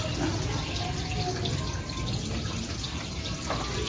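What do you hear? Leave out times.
Water running steadily from a tap while a motorcycle is washed by hand.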